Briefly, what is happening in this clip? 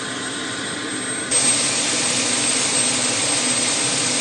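UH-60 Black Hawk helicopter's turbine running steadily on the ground, a jet-like whine with a thin high steady tone and no rotor beat.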